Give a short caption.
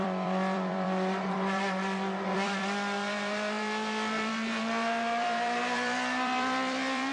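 Acura RSX Type S race car's 2.0-litre four-cylinder engine at high revs, heard from inside the cabin, pulling hard with its pitch climbing slowly.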